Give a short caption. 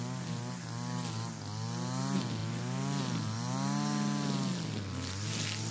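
String trimmer (whipper snipper) cutting long grass.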